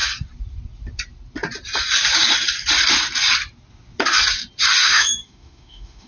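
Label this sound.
concrete trowel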